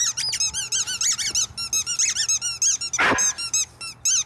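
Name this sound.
squeaky toy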